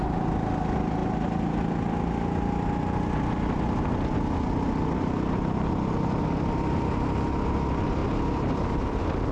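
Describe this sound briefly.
Go-kart engine running hard on the track, its pitch rising and falling with the revs.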